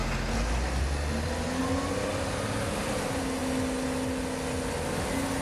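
Case wheel loader's diesel engine working under load as the bucket pushes into a manure pile; its pitch rises about a second in and then holds high and steady.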